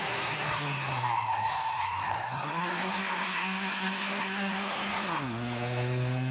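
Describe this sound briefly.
Rally car engine revving hard on a tarmac street stage.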